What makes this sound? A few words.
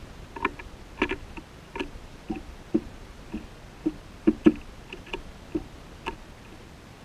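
taps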